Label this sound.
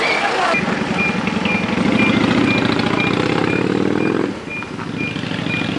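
fire engine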